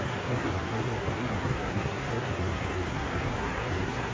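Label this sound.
rushing water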